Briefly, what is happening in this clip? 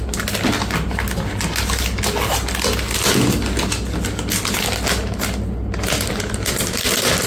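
Clear plastic packaging sleeve crinkling as it is handled and opened.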